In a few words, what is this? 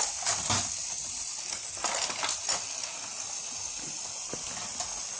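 toy train set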